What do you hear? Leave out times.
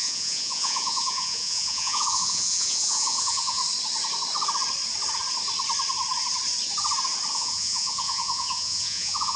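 Taiwan barbet calling.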